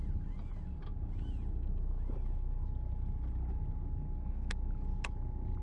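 Sportfishing boat's engine running with a steady low rumble and a faint steady whine. Two sharp clicks, about half a second apart, come near the end.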